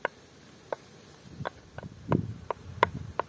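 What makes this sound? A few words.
clicks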